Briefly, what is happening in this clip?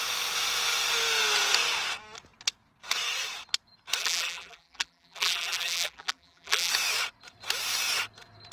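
Cordless drill-driver (Makita 6271L) boring into the cast metal housing of an OMC stern-drive transom assembly.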